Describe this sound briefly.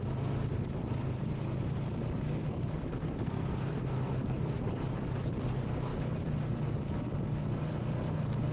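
A 2015 Honda FourTrax Foreman Rubicon 4x4 ATV's engine running steadily while riding a gravel trail, with a constant rumble.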